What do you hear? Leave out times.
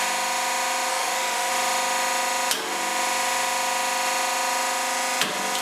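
Hydraulic press running steadily as its ram crushes a glitter-filled plastic bottle.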